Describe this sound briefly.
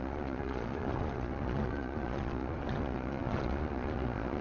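Car engine and road noise heard from inside the cabin while driving.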